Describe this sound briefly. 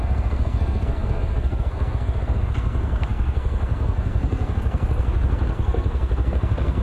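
Dirt bike engine running at low speed over rough, rocky ground.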